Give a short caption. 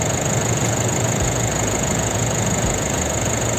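Nissan Navara engine idling steadily, an even low running sound with no change.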